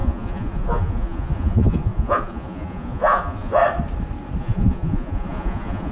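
A dog barking in short calls, about five times, the loudest two a little past the middle, over a steady low rumble.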